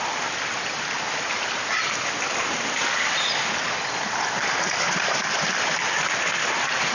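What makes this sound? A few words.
birds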